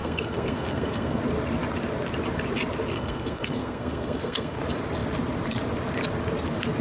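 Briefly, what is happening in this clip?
Ragdoll cat licking a CIAO Churu paste treat from a squeezed tube: faint, irregular wet licking clicks and smacks.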